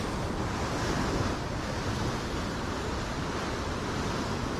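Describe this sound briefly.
Ocean swell surging and foaming against a rock ledge, a steady rushing wash of surf, with wind buffeting the microphone.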